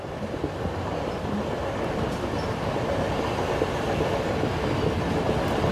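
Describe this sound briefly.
A commuter train on the rails, its rumbling noise fading in from silence and growing steadily louder.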